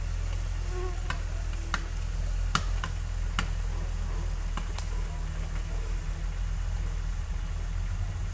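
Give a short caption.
Jeep engine running at low revs as it crawls over the edge of a steep trail obstacle, a steady low rumble.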